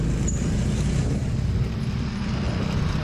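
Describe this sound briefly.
Motorcycle engine running steadily at riding speed, heard from on the moving bike, with road and street-traffic noise around it.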